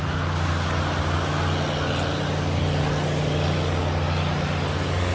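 Steady low hum of speedboat engines running in the bay, with even pitch lines and no breaks.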